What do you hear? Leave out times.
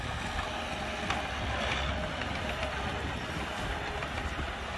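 Diesel engines of heavy earthmoving machinery running with a deep, steady drone.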